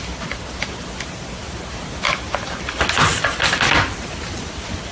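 Mostly near silence, with a few short, soft rustles about two to three and a half seconds in: burlap ribbon being handled and pinched together.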